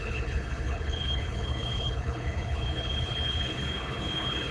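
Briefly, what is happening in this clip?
Boeing 727's Pratt & Whitney JT8D turbofan running during engine start, heard from inside the cockpit: a steady high whine over a low rumble.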